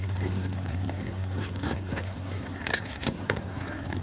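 Baby raccoon eating, with faint, irregular wet clicks and crunches of chewing, a little louder about three seconds in. A steady low hum runs underneath.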